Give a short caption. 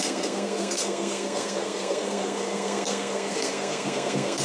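N-gauge model train running on the track: a steady mechanical hum, with about half a dozen sharp, irregular clicks as the tank wagons' wheels cross rail joints and pointwork.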